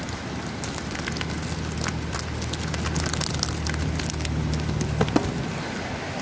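Crackling rustle of a dip net and live alewives on dry leaves and grass, with many small clicks and two sharper knocks just past five seconds. A low steady hum runs underneath from about one and a half seconds in until just past five seconds.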